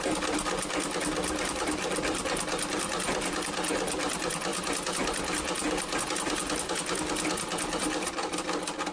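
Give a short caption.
Vintage sewing machine running at a steady speed, its mechanism clattering in a rapid, even rhythm.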